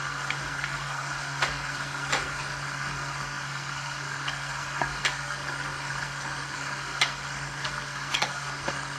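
Stand mixer's meat-grinder attachment running steadily under load, its motor humming as poultry and vegetable mince is fed through a second time. Scattered sharp knocks come from the pusher tapping the feed tube.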